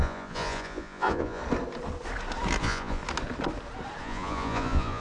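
Trek Rail 5 electric mountain bike ridden over a rough trail: steady rolling tyre noise with a string of sharp knocks and rattles from the bike. A faint wavering whine comes in near the end.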